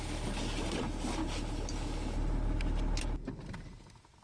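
Opel Omega 2.5 DTI's inline-six turbodiesel running, heard from inside the cabin, then switched off a little over three seconds in and dying away within about a second.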